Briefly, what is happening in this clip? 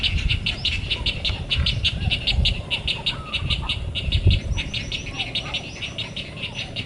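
A continuous, high, fast-pulsing chorus of calling animals, with scattered short bird calls over it and occasional low rumbles beneath.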